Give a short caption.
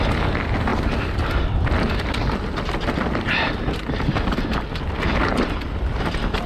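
Mountain bike riding down a rough dirt trail: a steady rush of tyres and wind buffeting the microphone, with the bike rattling and knocking over the ground throughout.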